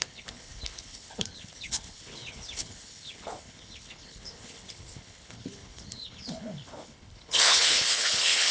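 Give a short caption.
Hot oil in an iron wok crackles lightly.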